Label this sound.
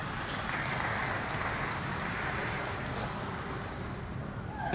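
tennis ball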